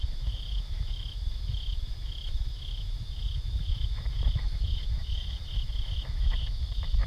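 Night insects calling: a cricket-like chirp repeating steadily about twice a second over a continuous high trill, with a low rumble underneath.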